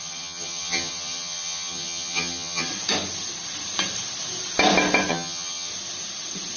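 Chopped vegetables (carrot, beans, cabbage, capsicum) sizzling in hot oil in a kadai over high flame while a spatula stirs and tosses them, scraping the pan about once a second, with a longer, louder scrape about four and a half seconds in. The sizzle grows brighter near the end.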